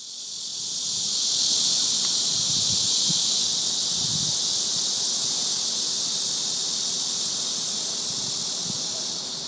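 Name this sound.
hiss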